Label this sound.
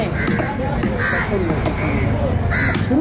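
crow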